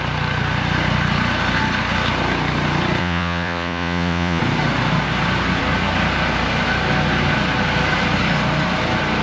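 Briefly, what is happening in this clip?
Eurocopter EC155 twin-turbine helicopter on its landing approach, descending: steady rotor and turbine noise with a constant whine.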